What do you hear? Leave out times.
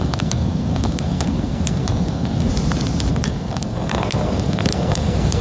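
Open wood fire of olive branches crackling, with many sharp pops and snaps over a steady low rush.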